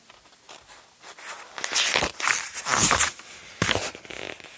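A picture book's page being turned by hand: a few quick paper rustles and swishes starting about a second in.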